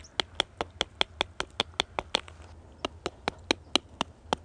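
Rapid, evenly spaced mechanical clicking, about five sharp clicks a second, which pauses briefly about halfway through and then resumes.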